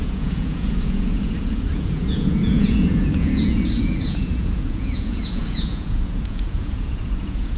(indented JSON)
{
  "title": "cologne, stadtgarten, mittlerer weg, parkbank",
  "date": "2008-05-07 21:25:00",
  "description": "stereofeldaufnahmen im mai 08 - mittags\nproject: klang raum garten/ sound in public spaces - in & outdoor nearfield recordings",
  "latitude": "50.94",
  "longitude": "6.94",
  "altitude": "52",
  "timezone": "Europe/Berlin"
}